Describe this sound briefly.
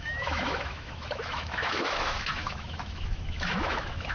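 Muddy ditch water being bailed with a large metal basin.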